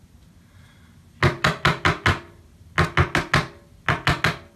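Knocking on a hard surface in three quick runs: five knocks, then four, then three, about five a second.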